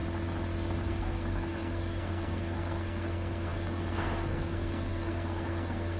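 Steady low electrical hum under a constant hiss, the background noise of the recording setup, with a faint brief sound about four seconds in.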